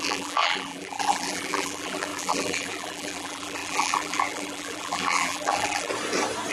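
Kitchen knife cutting rolled dough rounds into quarters on a wooden chopping board: scattered light taps of the blade on the wood, with one sharper click about half a second in.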